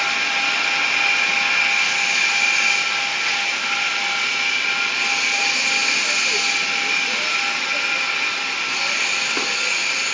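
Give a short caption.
Bavelloni NRG250 CNC glass-working machine running at rest, a steady mechanical hum with several steady whining tones.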